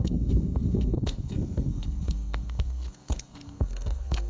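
Small metallic clicks and scrapes of brass cartridges being pushed one by one into a rifle magazine by hand, over a steady low rumble that drops away briefly a little past the middle.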